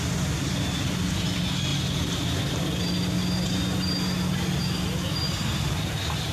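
Steady low engine-like hum under even outdoor background noise. A faint, thin high tone comes and goes near the middle.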